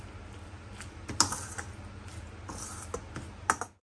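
Hand mixing a wet shredded-cabbage salad with sauce in a stainless steel bowl: soft rustling and squishing with irregular small clicks against the bowl, and a sharper tap about one and a half seconds in and again near the end, over a low steady hum. The sound cuts off abruptly just before the end.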